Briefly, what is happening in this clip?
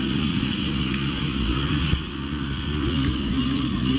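A KTM 250 XC-W two-stroke dirt bike engine revving up and down without pause, with a few brief drops in revs.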